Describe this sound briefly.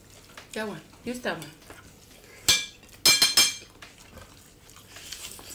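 Metal fork clinking and scraping on a ceramic plate.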